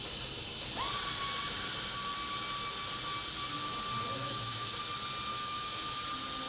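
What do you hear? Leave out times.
Surgical power wire driver spinning a Kirschner wire into ankle bone to pin the fracture.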